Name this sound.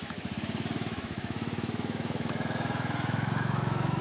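engine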